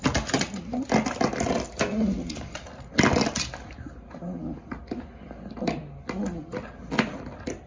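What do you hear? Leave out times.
A puppy playing with a door stopper.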